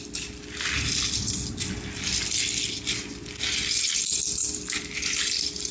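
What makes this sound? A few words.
juice dripping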